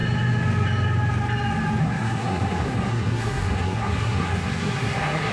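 CSX diesel freight locomotives passing close by, engines running with a deep drone and a steady high whine above it. Coal hopper cars follow, rolling past near the end as the engine drone eases.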